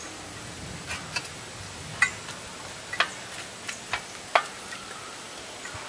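A spoon knocking and scraping against a cast-iron Dutch oven as chicken and rice are stirred: a few faint, irregular clicks.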